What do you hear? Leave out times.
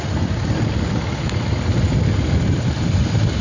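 Motorcycle on the move.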